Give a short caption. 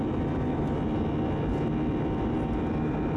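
Airbus A321's CFM jet engines running at steady low thrust, heard from inside the cabin: a dense rumble with several held whining tones. The airliner is taxiing onto and along the runway.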